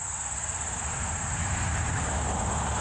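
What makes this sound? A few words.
insects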